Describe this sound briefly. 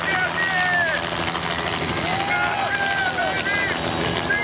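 A steady engine hum under outdoor crowd noise.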